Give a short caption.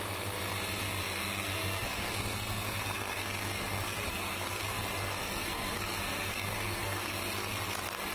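Multirotor drone's electric motors and propellers running, heard from the camera on board as a steady hum of several tones whose pitch shifts slightly now and then as it flies.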